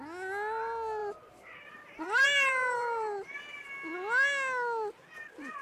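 Young kittens meowing: three long meows about two seconds apart, each rising then falling in pitch, the middle one the loudest, with a few short faint mews between them.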